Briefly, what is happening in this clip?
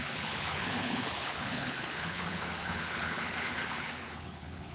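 Drag-race cars accelerating hard down the strip.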